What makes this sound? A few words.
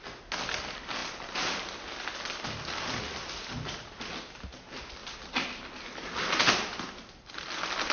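plastic bag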